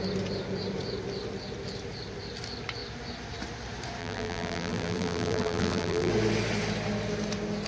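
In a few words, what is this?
engine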